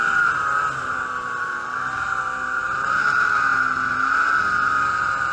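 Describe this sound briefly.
Snowmobile engine running under way on a trail, with a steady high whine whose pitch wavers up and down as the throttle changes.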